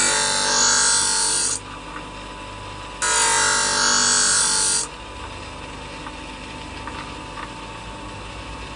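Twice as Sharp scissor sharpener's motor running with a steady hum, and two loud grinding passes of about two seconds each, the second starting about three seconds in, as a kitchen-scissors blade in the holder is drawn across the spinning wheel.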